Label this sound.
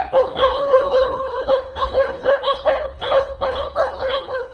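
dog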